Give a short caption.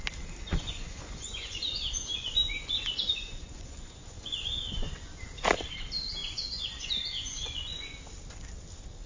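Forest ambience: several songbirds chirping and calling on and off, over footsteps along a woodland path. A couple of sharp clicks or snaps stand out.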